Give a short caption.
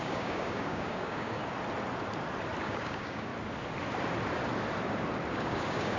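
Sea water washing and wind blowing over the microphone: a steady rushing noise that swells and eases now and then.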